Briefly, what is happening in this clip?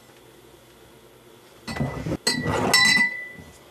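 A few small clicks.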